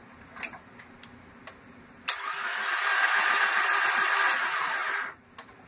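Starter motor cranking a Jeep Cherokee engine with its spark plugs out. A smooth, steady whir with no compression pulses starts suddenly about two seconds in and stops sharply three seconds later. It is smooth enough to sound like the starter spinning on its own, though the engine is in fact turning over freely.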